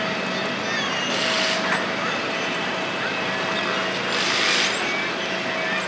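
Outdoor traffic background: a steady hum with two short hissing bursts, about one and four seconds in, and faint high chirps.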